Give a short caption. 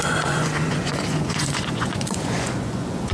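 Scattered light clicks and taps of a plastic soju bottle and small cups being handled.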